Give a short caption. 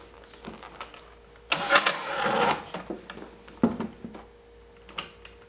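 Parallel-jaw bar clamps being placed on a glued-up cutting board and tightened: scattered clicks and knocks of the clamp jaws and handles.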